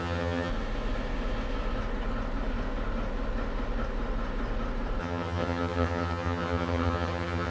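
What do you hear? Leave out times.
ČD class 749 'Bardotka' diesel locomotive, the silenced version, running with a steady engine hum while it stands.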